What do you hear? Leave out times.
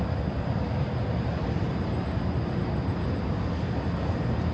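Steady mechanical drone of running subway-station escalators, growing gradually louder.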